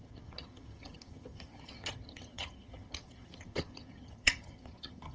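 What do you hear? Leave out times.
A person chewing a mouthful of cheeseburger, with scattered wet mouth clicks and smacks.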